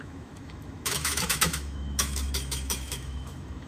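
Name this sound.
whisk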